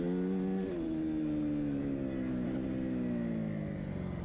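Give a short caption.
A KTM EXC enduro dirt bike's single-cylinder engine under way, its note repeatedly rising as the throttle opens and dropping back at each gear change or easing off.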